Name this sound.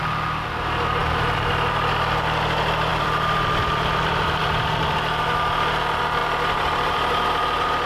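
tractor engine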